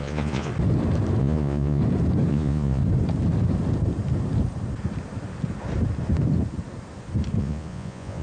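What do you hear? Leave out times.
Outdoor camcorder recording of digging in wet soil: scattered clicks and knocks from the spade and from handling the mud-caked metal parts.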